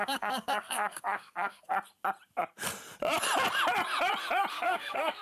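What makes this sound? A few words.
laughter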